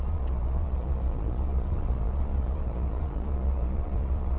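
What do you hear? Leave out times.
Diesel locomotive engine running with a steady, loud low rumble.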